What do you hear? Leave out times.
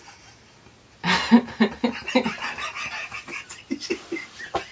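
A man and a woman laughing hard together.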